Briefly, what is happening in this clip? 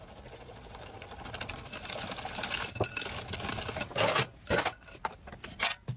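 Cake batter being stirred and whisked in a glass bowl, with chopsticks and a wire whisk clicking and scraping against the glass in quick irregular strokes.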